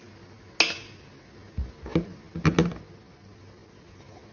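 Hand handling of a sauce bottle and its cap over a stainless steel cooking pot. A sharp click about half a second in, then a quick cluster of knocks and taps with short ringing, and one more click near the end.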